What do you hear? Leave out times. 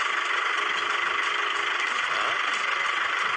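Small electric motor and plastic gears of a homemade toy tractor running steadily, a continuous rattling whir.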